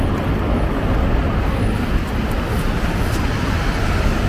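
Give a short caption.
City street traffic: cars passing on the road, a steady low rumble of engines and tyres.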